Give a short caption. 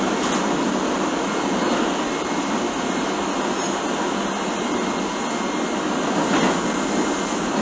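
Keio 7000 series electric train with field-chopper control running, heard on board car 7052 through a flip phone's recorder: a steady rumble of wheels and motors with a few scattered clacks.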